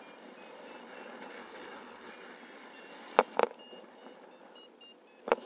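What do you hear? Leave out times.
A paragliding variometer beeping in short tones that step up and down in pitch, its climb tone, over a steady rush of wind on the microphone that swells and fades.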